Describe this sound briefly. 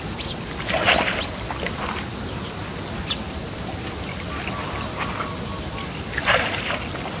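Shallow muddy water splashing and sloshing in a few short bursts as a person wades and works a bamboo plunge-basket fish trap in it, over a steady background hiss.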